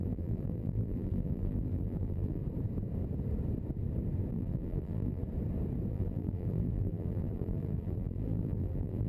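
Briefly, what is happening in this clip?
Steady low rush of wind buffeting a board-mounted camera's microphone, mixed with the roll of longboard wheels on asphalt during a fast downhill tuck.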